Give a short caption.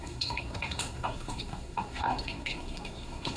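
Wire whisk beating egg yolks in a plastic bowl: faint, irregular light clicks and ticks, with hot broth dripping in from a ladle as the yolks are tempered.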